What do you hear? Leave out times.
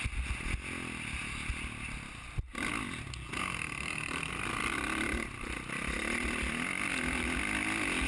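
Motocross dirt bike engine revving up and down over and over as the rider works the throttle around a dirt track, heard from the rider's helmet camera.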